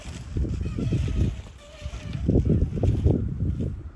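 A Garden Weasel nut gatherer's wire cage rolling and rustling through lawn grass as it scoops up green-husked walnuts. The irregular rustling and knocking is heaviest in the second half.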